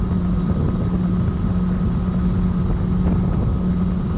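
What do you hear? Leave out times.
The electric motors and propellers of a twin-motor MyTwinDream FPV model plane running steadily in flight, heard from the onboard camera: a loud low hum with a faint whine above it and a rushing noise.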